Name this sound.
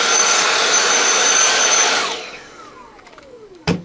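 vacuum cleaner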